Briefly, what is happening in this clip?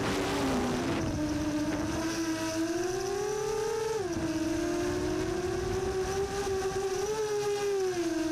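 FPV quadcopter's brushless motors whining with a steady pitch that rises and dips with each throttle change, over a rush of wind noise.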